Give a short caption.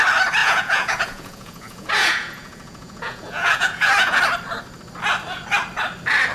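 Hyacinth macaws calling with harsh squawks in irregular bursts.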